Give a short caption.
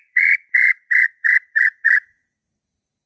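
Wooden throat-type bird call (pio garganta) blown to imitate the tataupa tinamou (inhambu pé-roxo).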